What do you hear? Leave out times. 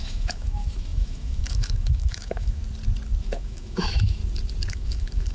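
A clear plastic bag and small plastic containers being handled and opened, giving scattered light crinkles and clicks over a steady low rumble.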